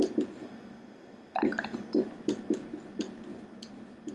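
Dry-erase marker writing on a whiteboard: a run of short, irregular squeaks and taps, one with each stroke of the letters, with a pause about a second in.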